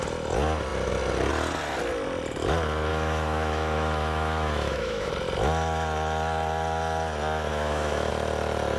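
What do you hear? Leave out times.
A 50cc two-stroke pit bike engine running at steady high revs.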